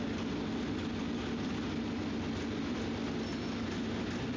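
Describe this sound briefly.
Racing car engine running at a steady speed.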